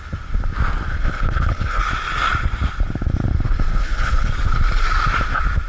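Wind buffeting the microphone of an action camera carried downhill on skis, over a steady hiss of ski edges running on packed snow. There are two sharp knocks, about a second in and again near the end.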